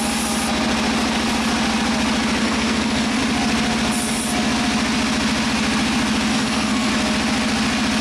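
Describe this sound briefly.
Sawmill machinery running steadily, a loud continuous machine noise with a steady low hum.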